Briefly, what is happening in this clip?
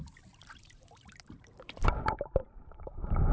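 Camera dipped under sea water.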